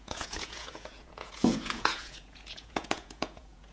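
Pages of a glossy printed album booklet being turned by hand: a run of paper rustling and crinkling, loudest about halfway through, with a couple of short sharp crackles near the end.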